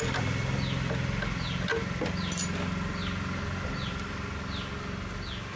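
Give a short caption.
Metal spanner clicking and knocking against the front fork's top nut and stem bolts of a Hero Honda motorcycle as they are loosened, in scattered sharp clicks.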